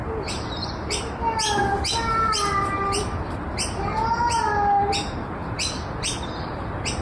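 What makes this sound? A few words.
bird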